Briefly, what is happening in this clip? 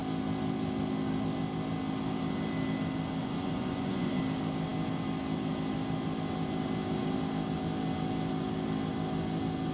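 Boeing 767-300ER jet engines running steadily, heard inside the passenger cabin beside the wing: an even rushing drone with a constant low hum of steady tones.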